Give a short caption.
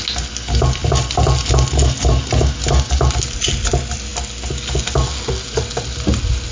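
Raw potato slices sizzling in hot oil in a cast-iron frying pan.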